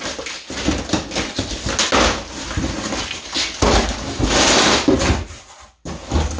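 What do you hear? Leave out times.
A cardboard shipping box being handled and opened: irregular bursts of rustling and tearing packaging with a few knocks.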